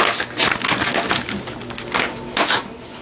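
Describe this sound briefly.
Irregular rustling, crinkling and scuffing of bedding as a small dog scrabbles and thrashes on a bed, with many sharp clicks and knocks close to the phone.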